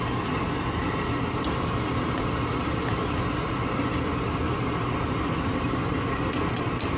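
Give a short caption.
Pot of udon noodles at a hard boil on a gas stove.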